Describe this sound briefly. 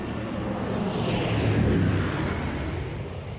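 Fixed-wing aircraft passing overhead.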